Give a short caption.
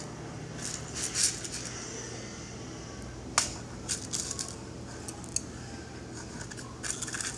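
Scattered light clicks, taps and rustles of hands handling food in a metal muffin tin, over a steady low hum.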